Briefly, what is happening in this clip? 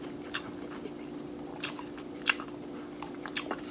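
A person chewing a mouthful of instant cup ramen noodles.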